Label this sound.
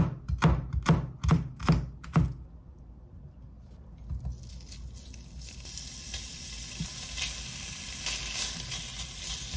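knife chopping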